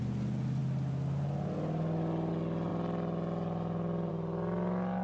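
Land Rover Discovery V8 engine, fitted with a tuned camshaft and remap, revving. The revs step up about two seconds in and are held steady and high.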